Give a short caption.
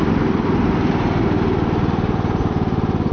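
Bolens (MTD) riding lawn mower's engine running steadily as the tractor drives across the lawn. The engine runs on its cleaned original carburetor after years abandoned.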